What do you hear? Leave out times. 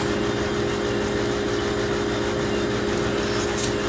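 Steady electrical hum with a few faint clicks of forks on plates.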